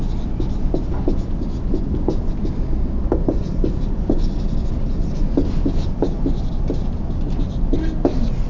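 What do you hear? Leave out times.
Handwriting: a string of short, faint scratching strokes.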